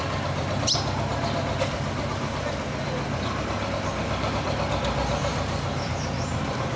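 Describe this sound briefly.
Steady low hum of an idling truck engine.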